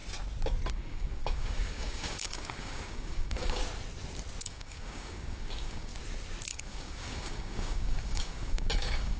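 Small dry driftwood twigs snapped by hand, sharp snaps every couple of seconds, about five in all, over a steady low rumble of wind on the microphone.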